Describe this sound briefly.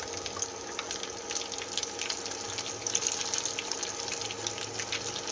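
Breaded cheese sticks deep-frying in a pot of hot oil.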